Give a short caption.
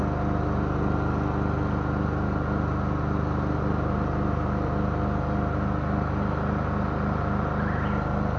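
Engine of a high-pressure drain-jetting machine running steadily at constant speed.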